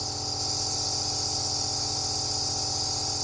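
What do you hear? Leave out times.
Electric nebulizer (aerosol machine) running continuously: a steady, unchanging hum with a high-pitched whine and a hiss of air over it.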